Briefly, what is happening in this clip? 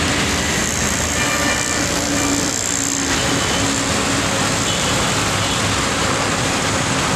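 Steady traffic noise with a low hum under it.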